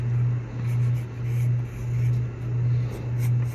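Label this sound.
pencil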